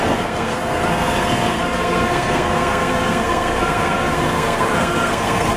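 HAMM H11i single-drum road roller running, its engine a steady drone, with a backup alarm beeping about once a second.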